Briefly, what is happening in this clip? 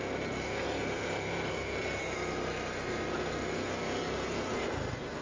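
ATV engine running under way along a dirt trail, a steady drone with a thin high whine that wavers up and down as the throttle changes.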